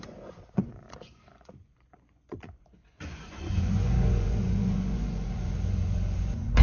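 A few knocks and clicks from inside the car, then, about three and a half seconds in, the freshly rebuilt 2.0-litre turbocharged N20 inline-four of a BMW 328i running on a cold start, its fast idle easing down. A sharp thump near the end.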